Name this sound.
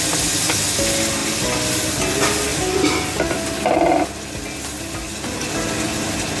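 frying food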